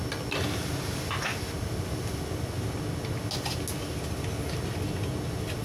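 A few sharp clicks and light knocks of a circuit board and its wires being handled and set down in an LCD monitor's metal chassis, the loudest about half a second in, over a steady low hum.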